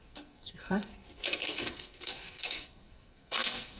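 Potted houseplants being handled and set back on a shelf: a run of light clicks and knocks from pots on the shelf, with leaves rustling, and a louder rustle near the end.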